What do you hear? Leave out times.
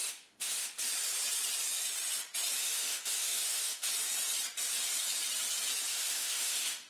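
Compressed-air bed-liner spray gun with a Raptor liner bottle fitted, hissing loudly and steadily while the trigger is held to spray textured liner.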